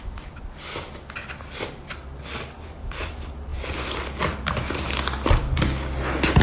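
Thick pink slime pressed, torn apart and folded by hand in a plastic bowl. It gives a quick run of short squishing crackles, a few a second, that grow busier over the second half.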